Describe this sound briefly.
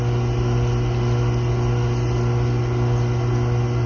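Tormek sharpening machine's electric motor running steadily with a low hum as its wheels turn idle, with no tool on the wheel.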